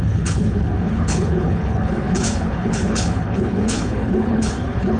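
Mongrain hydraulic elevator cab rising, heard from inside the cab: a steady low hum and rumble of the ride, with light clicks at uneven intervals, roughly every half second to a second.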